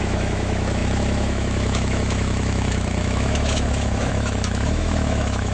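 Compact tractor engine running steadily under load while pulling a three-bottom reversible mouldboard plough through soil; it is heavy going for the tractor.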